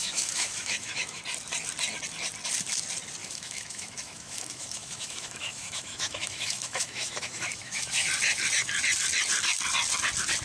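French bulldogs panting as they run over dry fallen leaves, with a crackle of leaves under their paws. The sound grows louder over the last few seconds as one dog runs up close.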